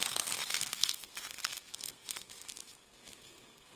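A sheet of paper crumpled into a ball by hand: a dense run of crackles that thins out after about two seconds and stops.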